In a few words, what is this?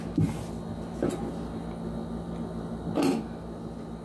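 scissors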